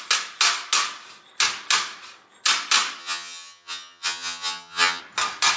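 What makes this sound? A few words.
hammer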